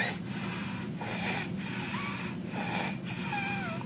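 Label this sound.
stridor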